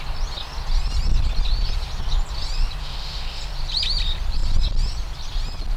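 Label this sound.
bird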